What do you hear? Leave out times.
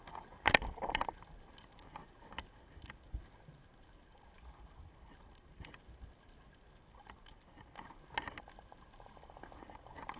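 Underwater sound picked up by an action camera sitting in the water.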